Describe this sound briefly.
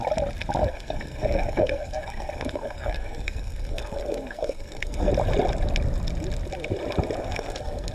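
Underwater water noise heard through a GoPro's waterproof housing: muffled sloshing and surge of moving sea water.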